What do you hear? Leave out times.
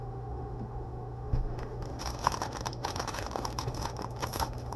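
Stiff 2017 Illusions football cards being handled and slid against one another by gloved hands.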